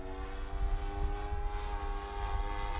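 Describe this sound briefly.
Engine and propeller of a radio-controlled scale model of a Van's RV-4 airplane, running steadily in flight.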